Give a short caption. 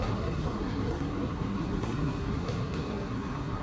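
Freight train cars rolling past, a steady low rumble on the rails.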